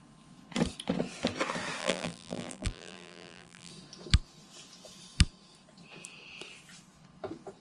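Handling noises at a desk: about a second and a half of rustling, then three sharp clicks or knocks spread over the next few seconds, the middle one loudest.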